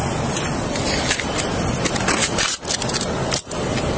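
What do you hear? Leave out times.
Handling noise from a body-worn police camera rubbing and knocking against clothing and skin during a handcuffing.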